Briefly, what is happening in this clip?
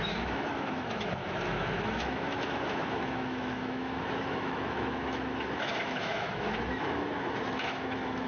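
Automated side-loader garbage truck at work, its engine revving up and down over and over as the hydraulic arm lifts and dumps a cart.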